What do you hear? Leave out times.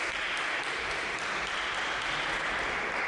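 Spectators clapping and applauding a point in a table tennis match. The applause holds steady.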